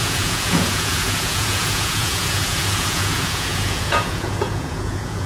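Chopped beetroot frying in a pan with a steady sizzle. About four seconds in, a stainless steel lid clinks down onto the pan, and the sizzle then goes quieter and duller under the lid.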